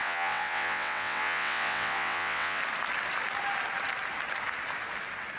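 Audience applauding; the applause dies away over the last two seconds.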